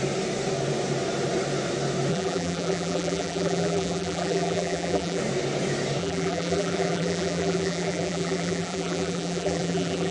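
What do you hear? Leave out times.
Handheld hair dryer switched on and running steadily, blowing air on wet hair.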